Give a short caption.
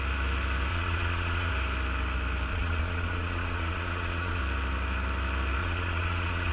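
Engine and propeller of a powered paraglider running steadily at cruising throttle, with a rushing haze of wind and prop wash.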